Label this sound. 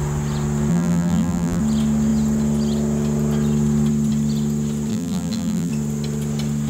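car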